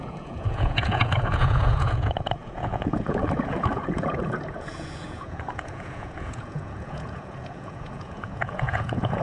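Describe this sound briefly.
Scuba diver breathing through a regulator underwater.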